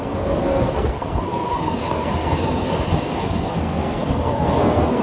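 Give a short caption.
Odakyu 8000 series electric train running through the station at speed without stopping.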